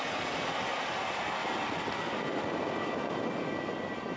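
A John Deere tracked tractor's diesel engine runs steadily under load, pulling a tillage cultivator through dry soil. It makes a loud, even drone with a faint high whine over it.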